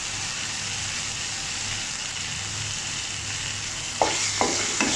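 Cumin seeds and garlic paste sizzling in hot oil in a metal pan, a steady high hiss. About four seconds in a wooden spatula starts stirring, scraping and knocking against the pan.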